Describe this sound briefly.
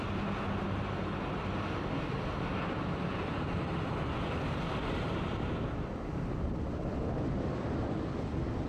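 Ocean surf breaking and washing over a rocky shore ledge in a steady rush, with wind buffeting the microphone.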